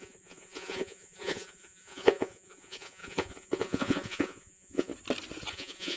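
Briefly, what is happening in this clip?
Irregular scratching, crinkling and sharp knocks of hands-on handling or craft work, coming in uneven clusters. A faint steady high whine runs underneath.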